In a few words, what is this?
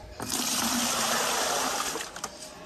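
pouring liquid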